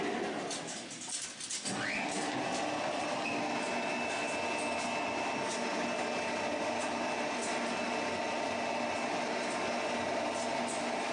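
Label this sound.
feed mixer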